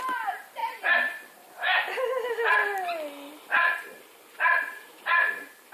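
Labrador retriever barking excitedly in short repeated barks, about one a second.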